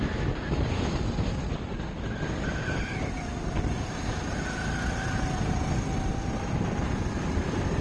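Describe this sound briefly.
Go-kart engine running at speed, its pitch rising and falling with the throttle, under a heavy rumble of wind on the kart-mounted microphone.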